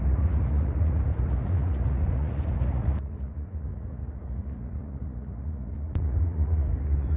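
Steady outdoor rushing noise with a heavy low rumble that cuts off abruptly a little over two and a half seconds in, leaving a quieter background with a faint steady hum. A single sharp click comes about five and a half seconds in, and the rumble builds again near the end.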